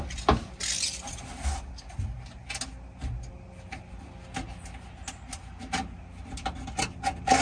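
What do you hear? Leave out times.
Old, flattened weather stripping being pried, scraped and torn by hand off the underside of a pickup truck canopy's rail: irregular scraping and rubbing.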